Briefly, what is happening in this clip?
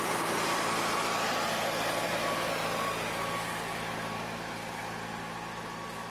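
Fendt 415 Vario tractor's four-cylinder diesel engine running steadily under load while pulling a reversible plough.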